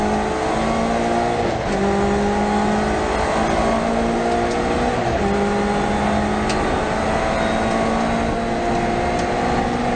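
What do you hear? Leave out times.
Citroën Saxo VTS N2 rally car's 1.6-litre 16-valve four-cylinder engine, heard from inside the cabin.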